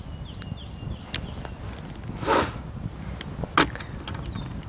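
Low outdoor rumble with scattered faint clicks, a short rustle about halfway through, and one sharp woody crack a little before the end.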